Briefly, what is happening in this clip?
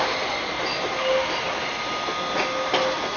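D51 steam locomotive moving slowly through the yard.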